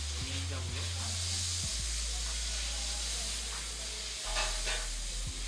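Chicken pieces sizzling in hot oil in a stainless steel pot while a plastic spatula stirs and scrapes them around, with a few scrapes against the pot. A steady low electrical hum runs underneath.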